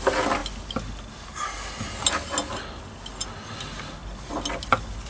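Small clicks and taps of white plastic CCTV camera parts being handled on a workbench, with a thump at the start.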